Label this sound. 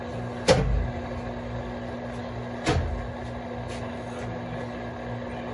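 washing machine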